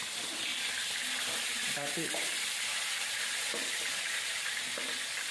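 Pindang fish frying in hot oil in a wok: a steady sizzle, with a metal spatula scraping and knocking against the pan as the fish are turned.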